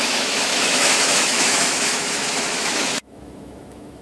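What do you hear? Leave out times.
Rush of water and wind alongside a moving boat, loud and even.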